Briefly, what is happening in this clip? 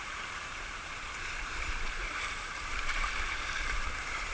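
River water rushing over shallow rapids around an inflatable kayak, a steady hiss over an uneven low rumble. A few brief thumps.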